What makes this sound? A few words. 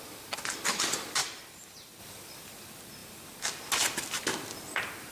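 clicks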